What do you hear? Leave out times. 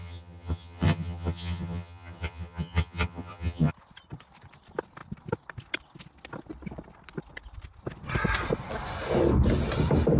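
A folding camp bed being assembled: irregular clicks and knocks as its poles and wire leg frames are pushed into place and tap against the fabric and the wooden decking.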